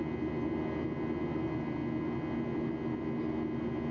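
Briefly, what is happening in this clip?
Steady cabin drone of a Boeing 737-800 in flight, heard from a window seat by the wing. Its CFM56-7B jet engines and the rushing airflow make a low, even roar with several steady tones over it.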